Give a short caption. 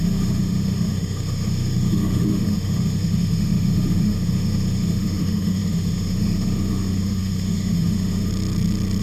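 Charter fishing boat's engine running steadily with a low drone, under an even hiss.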